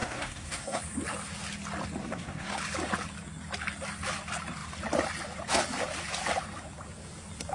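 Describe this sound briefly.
Splashing and sloshing of shallow pond water as a person wades in and plunges a woven basket fish trap.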